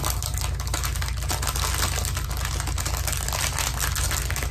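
Clear plastic bags of diamond-painting drills crinkling as they are handled, with a dense, continuous patter of small clicks from the drills shifting inside.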